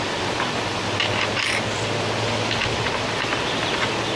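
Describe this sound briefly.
Scattered light metallic clicks and clinks as a chainsaw-chain rivet spinner is handled and fitted onto its mounting bolts on a wooden board, over steady background noise.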